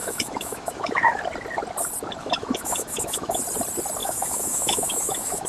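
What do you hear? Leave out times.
Airbrush spraying paint in short hissing bursts, switched on and off by the trigger.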